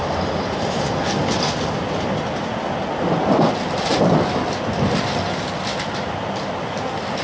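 Steady interior running noise of an N700A Shinkansen passenger car in motion, a continuous hiss and rumble, with two brief louder sounds a little past the middle.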